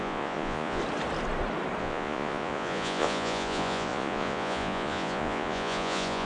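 Steady rush of river current, with light splashing at the water's edge as a hooked fish is played in close. There is a sharp knock at the very start and a small click about halfway through.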